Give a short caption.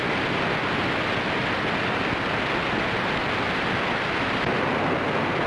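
A steady, even rushing hiss with no speech.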